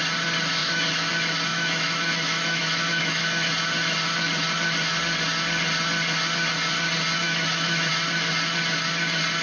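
LEGO Technic electric motor and gear train driving a four-bar linkage at speed: a steady whirring hum with the plastic parts rattling. It starts abruptly just after the opening and keeps an even pitch.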